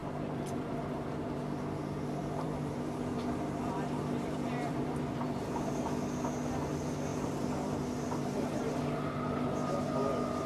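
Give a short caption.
Steady hum and running rumble inside a moving electric suburban train carriage.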